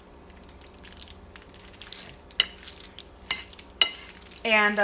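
Metal fork clinking and scraping against a plate of mac and cheese, with a few sharp clinks about halfway through. Near the end there is a short, steady hummed voice.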